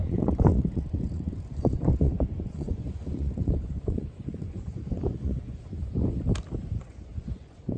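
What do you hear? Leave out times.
Strong wind buffeting the microphone in gusts, a low rumbling rush that rises and falls throughout.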